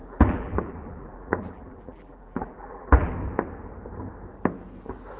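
Aerial fireworks bursting: three deep booms, each trailing a rolling echo, with several sharper, smaller reports between them.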